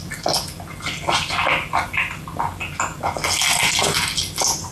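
Close-up wet slurping, sucking and smacking mouth sounds of someone eating a whole raw octopus, many short wet clicks with a longer slurp about three and a half seconds in.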